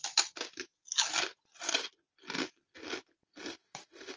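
A person bites into a crinkle-cut potato crisp with a quick run of sharp crunches, then chews it with single crunches a little over half a second apart that grow fainter.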